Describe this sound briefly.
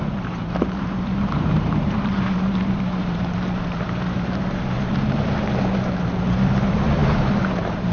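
A Lexus GX 460 and a Toyota 4Runner crawling over a rocky dirt trail: a low, wavering engine drone with tyres crunching on rock and gravel.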